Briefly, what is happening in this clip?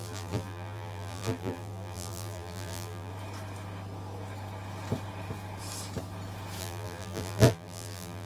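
Hands kneading sticky scone dough in a glass bowl.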